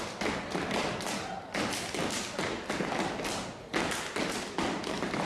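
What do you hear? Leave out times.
A children's step team stepping.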